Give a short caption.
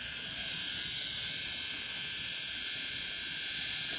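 TIG welding arc on metal tubing: a steady, loud hiss.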